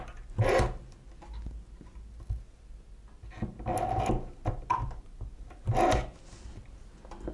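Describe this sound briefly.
Hands working a thin wooden trim strip onto a wooden model ship's stern gallery.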